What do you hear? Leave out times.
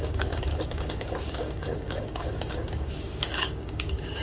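Wire whisk beating thick hung curd and powdered sugar in a glass bowl, the wires clicking quickly and irregularly against the glass.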